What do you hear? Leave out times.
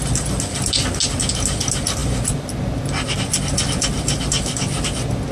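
Prismacolor colored pencil drawn lightly over paper: faint, scattered scratchy strokes.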